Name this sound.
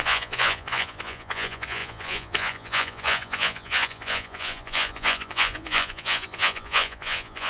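hand saw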